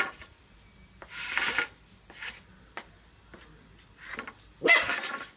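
A broom scraping and rustling in short, irregular scratchy bursts as a German Shepherd puppy plays with it, the loudest about five seconds in.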